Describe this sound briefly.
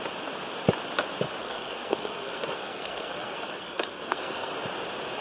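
Steady rush of river water, with scattered sharp clicks and knocks as a freshly caught catfish is handled.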